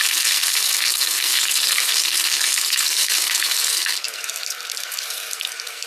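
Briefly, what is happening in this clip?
Panko-breaded oysters deep-frying in hot oil, a dense crackling sizzle.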